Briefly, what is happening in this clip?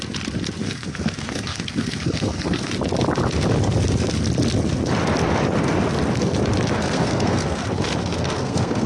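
Wind buffeting a small action camera's microphone during a bike ride, a fluttering low rumble, with the crackle of bicycle tyres on a gravel path.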